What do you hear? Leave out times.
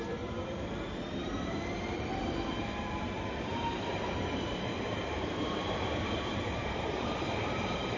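London Underground Central Line 1992 stock train accelerating away, its traction motors whining in several rising tones over wheel-on-rail rumble.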